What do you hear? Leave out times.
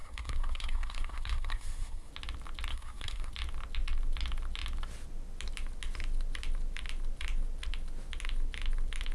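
Continuous typing on a gasket-mount mechanical keyboard with lubed, filmed Gateron Ink V2 linear switches in a full polycarbonate plate and GMK keycaps.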